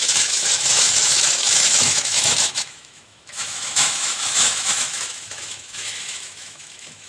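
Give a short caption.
Thin plastic freezer bag full of strawberries crinkling as it is handled and tied shut.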